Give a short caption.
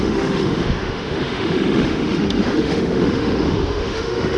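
Sea water sloshing and splashing against a bodyboard right by the microphone, with choppy waves all around and wind buffeting the microphone. A steady wash with small splashes through it.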